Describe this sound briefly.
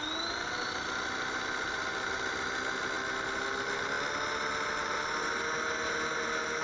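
Radio-controlled JetRanger scale helicopter spooling up.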